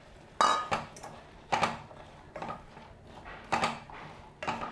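A spoon knocking and scraping against the side of a kadai while stirring chunks of pumpkin and chickpeas: about five clatters, roughly a second apart, the first the loudest.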